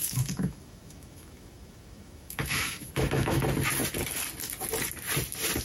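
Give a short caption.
Plastic-gloved hands rustling and crinkling while handling and tilting a stretched canvas on its stands, with several light knocks.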